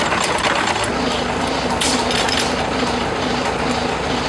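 Antique stationary gas engine running, with one sharp click about two seconds in.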